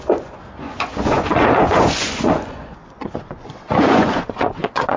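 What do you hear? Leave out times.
Irregular knocks and thuds.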